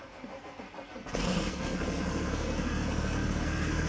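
Diesel engine of a MAN race truck running steadily at idle, coming in suddenly and loudly about a second in.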